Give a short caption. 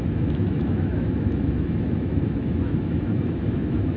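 Steady low roar of an airliner's engines and rushing air, heard from inside the passenger cabin.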